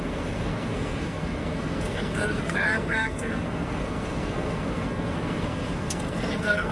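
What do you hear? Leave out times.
Steady road and engine noise inside a car's cabin cruising at highway speed, with a low hum underneath.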